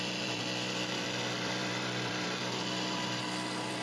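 Small outboard motor on an inflatable dinghy running steadily under way, its engine note holding a constant pitch.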